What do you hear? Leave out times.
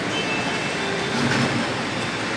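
Steady ambient noise of a large airport terminal hall.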